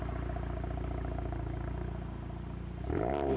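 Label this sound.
car engine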